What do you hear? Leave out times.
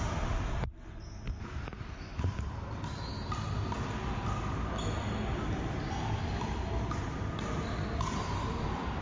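Pickleball paddles striking the hollow plastic ball, sharp pops at irregular intervals from this and the neighbouring courts, echoing in a large hall.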